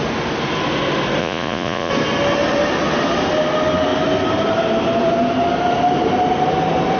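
Keikyu 600 series electric train pulling away: its traction motors whine, rising steadily in pitch as it accelerates, the sound echoing in the underground station.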